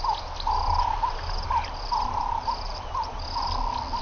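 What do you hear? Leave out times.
Frogs calling in a steady chorus.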